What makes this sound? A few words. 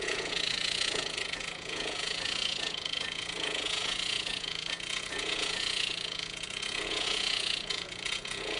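forge blower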